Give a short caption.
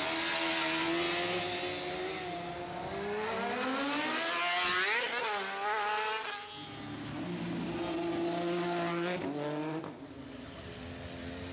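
Sport motorcycles accelerating hard one after another. Each engine's pitch climbs steeply and drops back at every gear change.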